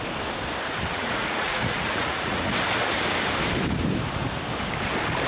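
Atlantic surf breaking and washing up the beach, with wind buffeting the microphone; a wave crashes louder about two and a half seconds in.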